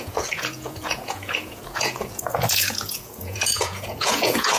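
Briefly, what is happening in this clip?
Close-miked eating sounds of a man eating rice and Korean side dishes: chewing and mouth smacks, with chopsticks and a wooden spoon clicking against ceramic dishes. Several longer wet slurps from a bowl of broth.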